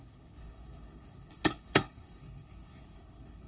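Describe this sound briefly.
Wire whisk and silicone spatula scraping and knocking against a stainless steel mixing bowl as egg batter is folded.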